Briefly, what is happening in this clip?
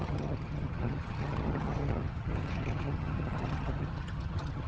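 Wind buffeting the microphone of a camera riding along on a bicycle, a loud, steady low rumble.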